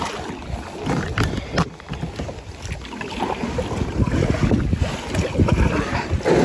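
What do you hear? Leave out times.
Wind buffeting the microphone over water moving around a plastic kayak hull.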